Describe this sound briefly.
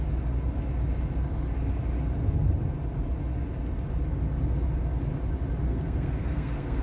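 Moving car heard from inside the cabin: a steady low rumble of engine and road noise, with a few brief swells of louder noise from passing traffic.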